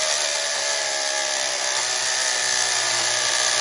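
Carrera slot car's motor spinning the rear wheel while a hand-held blade shaves its plastic rim, truing the wheel: a steady whir and scraping hiss of the cut.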